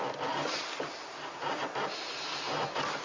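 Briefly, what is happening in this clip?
A small hand chisel paring and scraping wood at the corner of a joint, in a run of short, irregular scraping strokes with small ticks.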